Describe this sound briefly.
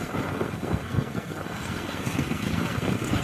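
Wind buffeting the microphone on a moving motorcycle, over engine and road noise.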